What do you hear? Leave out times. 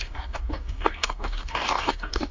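Close-miked eating sounds: wet slurps and chewing smacks as spicy sauced noodles are eaten, in a dense run of short clicks, with chopsticks scraping a metal bowl.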